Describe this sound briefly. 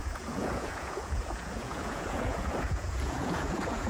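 Small lake waves lapping and washing onto a pebbly shore in a continuous, uneven wash, with wind buffeting the microphone in low rumbles.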